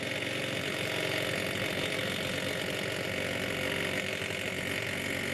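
A power tool running steadily as it tightens the big lower mounting bolt of a new rear strut, an even mechanical whirr with a fast rattling texture.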